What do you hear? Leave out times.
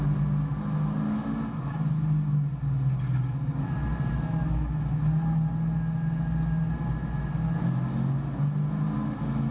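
1984 Chevrolet Camaro race car's V8 engine heard from inside the cockpit at racing speed, its pitch climbing and dropping again and again as it is revved out, shifted and lifted for corners.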